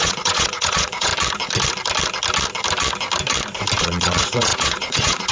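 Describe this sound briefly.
Home-built Sphinx gas engine running on hot-tube ignition, its moving parts making a fast, even run of clicks.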